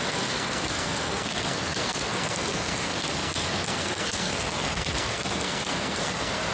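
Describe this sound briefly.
Steady rain falling on wet pavement and a street: an even hiss with scattered sharp drop ticks.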